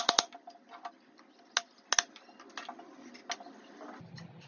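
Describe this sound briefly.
Hand woodworking on teak.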